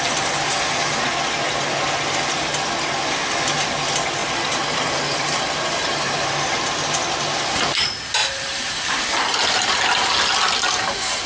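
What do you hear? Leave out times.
Water hissing steadily through the heating pipes and drain hose as the loop is purged.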